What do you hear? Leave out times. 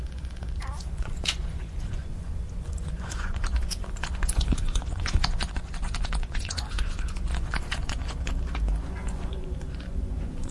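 Eating sounds: a person chewing and biting food, with many small clicks of utensils against dishes.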